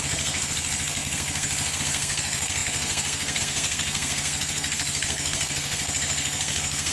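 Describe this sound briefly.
Horizontal band sawmill running, its band blade cutting lengthwise through a long teak log: a steady machine hum under an even hiss from the blade in the wood.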